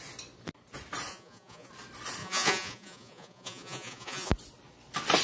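Plush toys rubbed and bumped against the blanket and the phone's microphone: irregular rustling and scraping with a few sharp clicks and one dull thump a little before the end.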